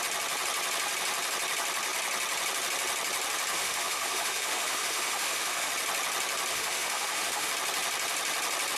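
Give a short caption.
Brother PR1000e ten-needle embroidery machine stitching at speed: a steady, rapid, even patter of needle strokes.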